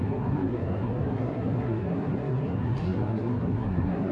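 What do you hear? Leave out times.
Steady drone of a jet airliner's engines and rushing airflow, heard from inside the cabin at a window seat over the wing engine.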